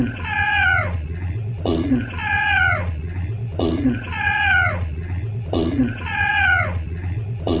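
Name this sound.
cat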